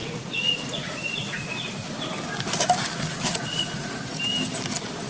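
Short high chirps repeating roughly twice a second, over faint rustling and snapping of dry stems as a baby macaque grips and chews them.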